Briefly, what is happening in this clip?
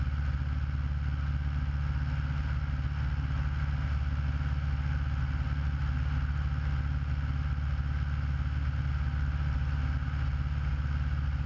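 Aeronca light aircraft's piston engine and propeller running steadily in flight, heard from a camera mounted outside on the airframe, with a constant low hum and a rushing noise above it.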